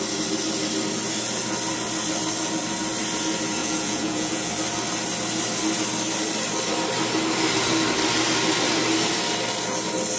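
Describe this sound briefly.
Hobart 6801 meat band saw switched on and running with nothing being cut.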